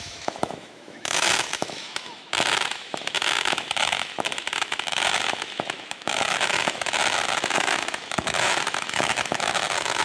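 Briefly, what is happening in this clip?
Fireworks hissing and crackling almost without a break, with many sharp pops.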